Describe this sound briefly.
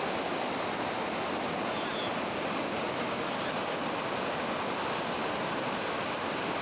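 Floodwater rushing steadily over and through a collapsed road bridge: a constant, unbroken noise of churning white water.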